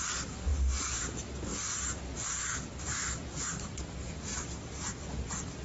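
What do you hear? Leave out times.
Grooming brush drawn through a cat's fur in repeated strokes.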